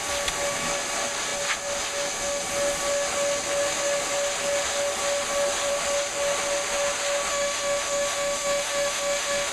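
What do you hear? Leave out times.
Dog blow dryer running steadily, its nozzle blowing air into a Bernese Mountain Dog's thick coat: a constant rush of air over a steady motor whine.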